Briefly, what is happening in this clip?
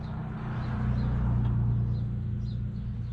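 Hand tool working on the steel frame of a tractor-mounted cultivator: scattered clinks and knocks.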